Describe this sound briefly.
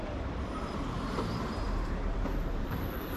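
City street traffic noise.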